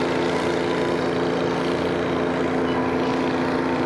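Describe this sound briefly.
Twin Detroit Diesel 6-71 two-stroke supercharged diesel engines of a Chamberlain tractor running steadily under load while pulling a wide seeder, a constant multi-note drone.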